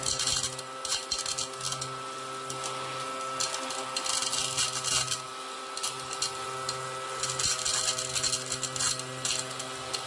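Small battery-powered desktop vacuum cleaner running with a steady, noisy motor hum, broken by bursts of quick clicks and rattles as it sucks up round diamond-painting drills, three times: about half a second in, around the middle and near the end.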